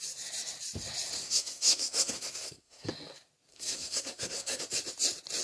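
Toothbrush bristles scrubbing the rubber rim of a canvas Converse sneaker with a baking soda solution, in rapid back-and-forth strokes with a short pause about halfway through.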